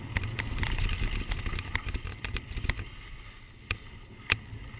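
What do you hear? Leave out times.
Downhill mountain bike running fast over a dry, stony dirt trail: rushing wind on the rider's camera microphone and tyres on loose gravel, with frequent sharp clatters and knocks from the bike over rocks and bumps. The wind rush swells and eases, lighter in the later part where the clatters stand out.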